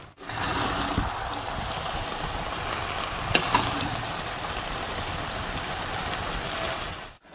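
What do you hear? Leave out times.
Chicken sizzling and simmering in its own juices in a clay pot, a steady hiss, with a spoon knocking against the pot now and then.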